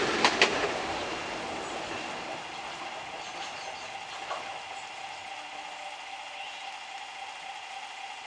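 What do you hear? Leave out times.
Sound module in an LGB garden-railway model diesel locomotive playing a small diesel engine sound through its little loudspeaker as the model runs, a steady, wavering engine tone. It sounds like a small one- or two-cylinder engine and does not yet suit the locomotive: the new sound panel still needs adjusting.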